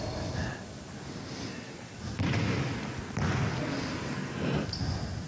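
A basketball bouncing twice on a hardwood gym floor, about a second apart, each bounce ringing briefly in the large hall. A few faint short squeaks come in between.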